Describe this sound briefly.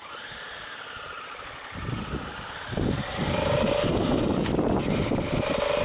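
Honda Africa Twin CRF1000L parallel-twin motorcycle running quietly at low speed.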